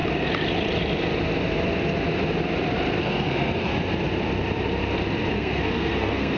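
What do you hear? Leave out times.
Go-kart engine running hard through laps of a track, its pitch rising and falling in slow sweeps as the kart accelerates out of corners and lifts off for the next.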